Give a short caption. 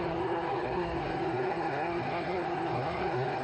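Electric brushless motor and APC 9x6 pusher propeller of an X-UAV Talon RC plane running steadily in flight, heard through the onboard camera, over a steady hiss.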